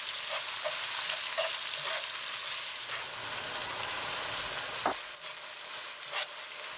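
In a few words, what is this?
stir-fry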